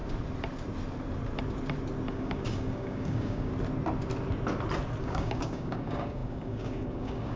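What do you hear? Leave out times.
Empty drink crates being handled.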